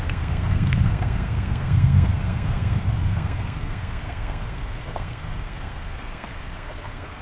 Court-St.-Étienne, Belgique - The storm
A big threatening storm, on a wet hot evening.
Court-St.-Étienne, Belgium, 5 June 2015, 20:42